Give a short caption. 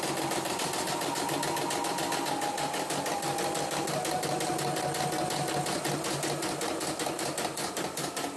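CNY E960 computerized embroidery machine stitching a design: a fast, steady run of needle strokes over the hum of its motor.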